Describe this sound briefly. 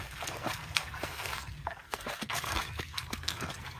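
Shallow muddy water sloshing, trickling and splashing as people wade and work through it, with many small irregular splashes.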